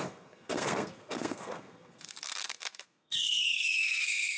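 Ready to Shoot Chronos multi-shot fireworks cake firing: three sharp bangs about two-thirds of a second apart, then a quick volley of rapid shots around two seconds in. Near the end a loud whistle falling in pitch runs for about a second and a half and cuts off suddenly.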